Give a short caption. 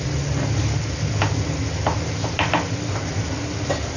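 Chopped tomatoes frying in oil in a pan on a gas burner over low heat: a soft, steady sizzle with a low hum underneath and a few scattered pops.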